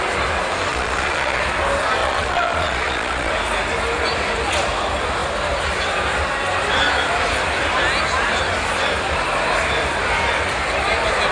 Aarau, Laurenztorgasse, Night before Maienzug, Schweiz - Party atmosphere Aarau
The streets of Aarau are full of people, plastic cups and tin cans are lying on the cobble stones, people once and again kicking them, the night before Maienzug is a large party, well known from other places...
1 July 2016, 00:30